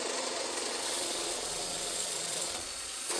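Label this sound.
cordless drill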